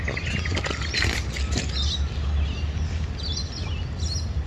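Outdoor ambience: scattered faint bird chirps over a steady low rumble, with a single sharp click a little over a second in.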